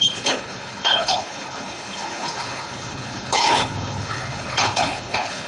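Metal ladle knocking and scraping against a kadhai while stirring thick masala gravy: a series of separate clinks, some with a short metallic ring, the loudest about three and a half seconds in.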